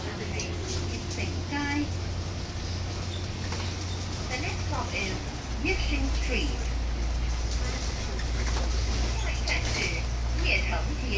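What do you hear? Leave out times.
Double-decker bus in motion, heard from the upper deck.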